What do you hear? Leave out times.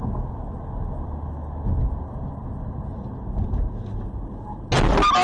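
Steady road and engine noise inside a moving car driving on a highway bridge.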